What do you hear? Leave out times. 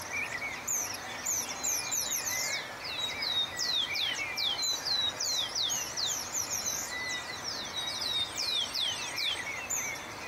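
A chorus of small birds singing: many quick, high chirps, each falling in pitch, overlapping almost without a break over a steady low hiss.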